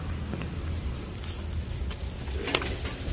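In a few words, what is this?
vulture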